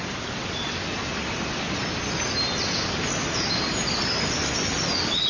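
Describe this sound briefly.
Recorded nature ambience: a steady outdoor hiss slowly growing louder.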